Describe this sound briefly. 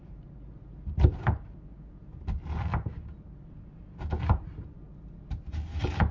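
Chef's knife cutting firm raw vegetables (zucchini, Korean radish, potato) on a wooden cutting board: irregular strokes, each a crunch through the vegetable ending in a knock on the board. Light taps and one sharp knock first.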